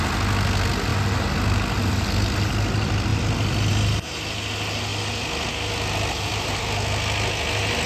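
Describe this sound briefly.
Engine of a Matbro Mastiff four-wheel-drive Fordson Major conversion running steadily with a low pulsing throb while it pulls a disc harrow.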